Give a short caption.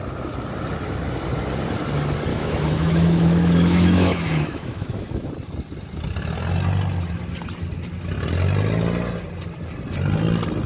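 Land Rover Discovery 300Tdi 2.5-litre four-cylinder turbodiesel revving hard under load as the truck climbs through deep mud ruts.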